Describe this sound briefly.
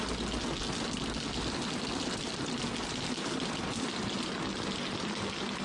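Heavy rain falling steadily, a dense, even patter of drops on wet paving and foliage.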